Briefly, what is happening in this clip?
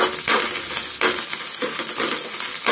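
Dry red chillies frying in a little oil in a metal kadai, stirred with a metal spoon that clinks and scrapes against the pan, over a faint sizzle.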